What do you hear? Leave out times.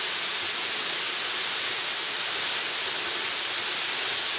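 Tall waterfall: a steady, unbroken rush of falling water, even in level throughout.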